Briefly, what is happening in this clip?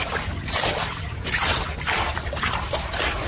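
Floodwater splashing and sloshing as a hand rake and gloved hand drag leaves and debris off a submerged storm-drain grate, with water churning down into the drain.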